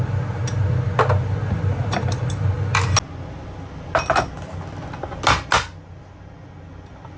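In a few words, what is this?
dishes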